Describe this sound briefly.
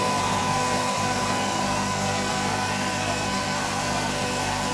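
Nespresso coffee machine brewing, giving a loud steady mechanical hum with a high steady whine.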